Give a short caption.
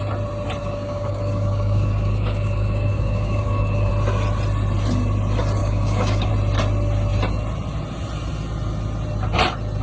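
JCB 3DX backhoe loader's diesel engine running steadily with a low hum while the backhoe digs and dumps soil, with scattered knocks and clatters.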